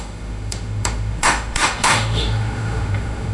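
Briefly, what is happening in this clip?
Hammer driving a steel punch against a motorcycle steering stem's upper lock nut to turn it loose counterclockwise.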